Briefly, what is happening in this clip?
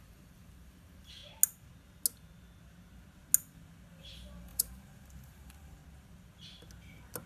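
A small 12 V PCB relay on a pressure-switch module clicks as it pulls in and drops out while the trimmer is adjusted across the switching threshold. There are about seven sharp clicks at irregular intervals.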